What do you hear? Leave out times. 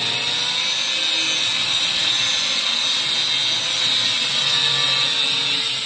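Angle grinder with a cutoff wheel cutting perforated sheet steel, a steady loud whine with the grating of the cut.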